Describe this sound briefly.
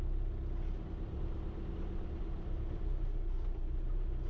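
Off-road vehicle engine idling steadily.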